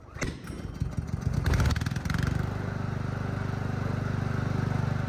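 Oleo-Mac GV53TK lawn mower's four-stroke engine starting. A knock and a few uneven strokes come first; it catches about two seconds in and then runs steadily.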